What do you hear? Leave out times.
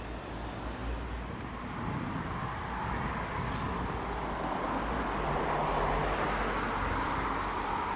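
Road traffic: a vehicle passing on the street.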